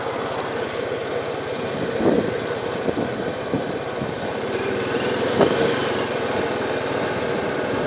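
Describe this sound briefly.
An engine idling steadily.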